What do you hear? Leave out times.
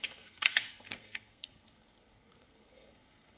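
A plastic pill bottle being handled: quick runs of clicks and rattles from the cap and the tablets inside.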